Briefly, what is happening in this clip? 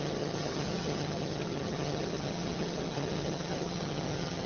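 Case 580 Super M backhoe loader's four-cylinder diesel engine running steadily under load as the backhoe digs.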